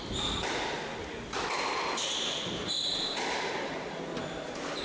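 Squash rally: the ball struck hard by racquets and smacking off the court walls in a string of sharp cracks, roughly one a second, with short high squeaks of players' shoes on the wooden floor in between.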